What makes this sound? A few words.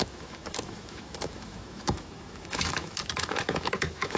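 lizard feeding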